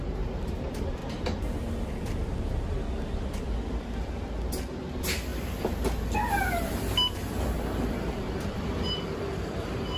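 Inside a MAN A95 Euro 6 diesel bus: steady low engine and road rumble as it pulls in to a stop. A short falling squeal comes about six and a half seconds in, and a few sharp clicks are heard.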